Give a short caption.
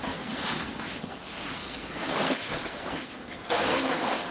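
Polystyrene packing peanuts rustling and clattering as hands dig through them in a cardboard box, with cardboard flaps scraping. The box is tipped and the peanuts spill out onto the table.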